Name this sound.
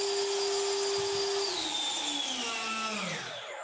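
ducted fan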